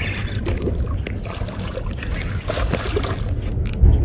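Water splashing as a small hooked northern pike thrashes at the surface while being reeled in, over a steady wind rumble on the microphone. Scattered light clicks, with one sharp click near the end.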